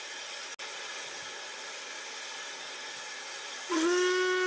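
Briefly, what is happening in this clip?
Narrow-gauge steam locomotive of the 2 ft 6 in Welshpool and Llanfair Light Railway: a steady hiss of steam.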